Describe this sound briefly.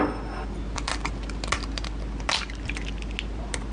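A kitchen knife chopping onion on a plastic cutting board in quick, rapid strokes, among knocks and clinks of utensils and dishes.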